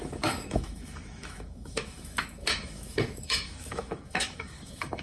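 Rolling pin working dough on a floured granite countertop: a string of irregular sharp clicks and knocks, about two a second, the loudest right at the start.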